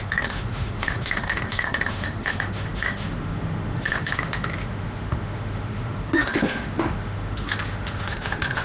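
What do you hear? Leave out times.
Aerosol spray paint can spraying in runs of quick, short bursts, broken by a few brief pauses.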